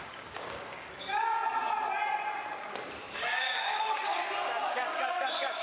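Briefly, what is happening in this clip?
Dodgeball players shouting and calling out to each other over one another, with dodgeballs thumping and bouncing on the wooden court floor at intervals. The sound echoes in a large sports hall.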